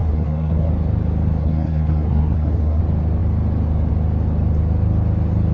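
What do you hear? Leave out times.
Car engines running at low speed: a steady low hum whose pitch shifts a little as the vehicles move slowly.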